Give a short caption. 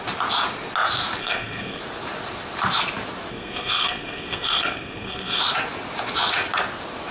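Small kitchen knife dicing an onion on a wooden cutting board: irregular knocks of the blade through the onion onto the board, in quick clusters with short pauses between.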